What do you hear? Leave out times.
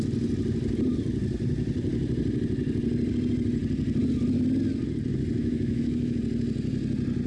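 Yamaha Ténéré 700's parallel-twin engine running under the rider, with wind rush at road speed.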